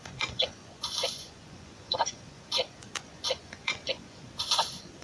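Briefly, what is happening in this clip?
Light, irregular taps and clicks of fingers on a tablet touchscreen, about a dozen in all, with a few short soft hisses between them.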